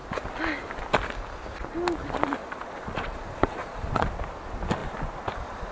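Footsteps on loose stones and gravel while climbing a steep rocky path: an uneven step every half second to a second.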